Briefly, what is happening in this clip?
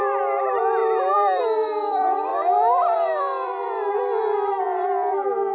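Pack of wolves howling in chorus: several long, overlapping howls at different pitches, sliding up and down.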